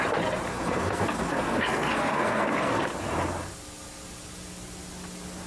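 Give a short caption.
Car on the move with a window open.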